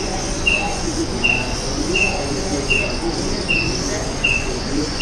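A night insect, like a cricket, chirping steadily: one short high chirp about every three-quarters of a second, faint against quiet night background noise.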